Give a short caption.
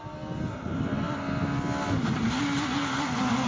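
Škoda Fabia S2000 rally car's naturally aspirated 2.0-litre four-cylinder engine at high revs, growing steadily louder as the car approaches, with a couple of brief dips in the revs.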